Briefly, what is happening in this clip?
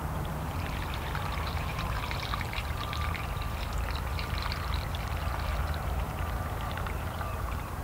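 Dyed water poured from a plastic measuring pitcher through a funnel into a plastic infusion bag.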